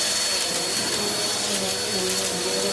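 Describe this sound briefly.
Bissell upright vacuum cleaner running on carpet with a steady motor hum and a high whine.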